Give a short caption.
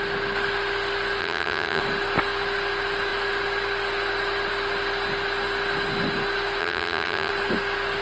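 Steady hum inside a parked Airbus A320 cockpit with both engines shut down: even fan-like noise from the avionics and cockpit ventilation, with a steady electrical hum tone matching the aircraft's 400 Hz power supply.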